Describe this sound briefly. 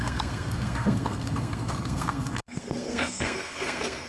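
Labrador puppy licking whipped cream from a small plastic cup: a quick, irregular run of faint wet clicks.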